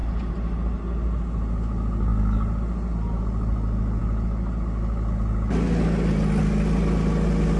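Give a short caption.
Diesel engine of heavy machinery running steadily.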